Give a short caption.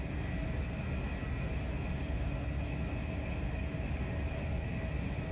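Passenger train running along the line, heard from inside the carriage.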